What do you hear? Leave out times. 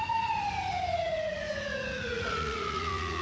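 Ambulance siren wailing.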